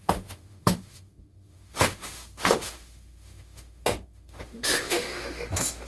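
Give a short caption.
Sneaker stomping on a tiled bathroom floor to crush cockroaches: about ten sharp, irregularly spaced stomps.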